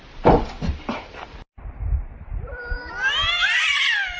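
A kitten thumps against a wall mirror a few times, then a short gap. Then a cat gives a long, wavering yowl that rises and falls in pitch: a threat caterwaul in a standoff with another cat.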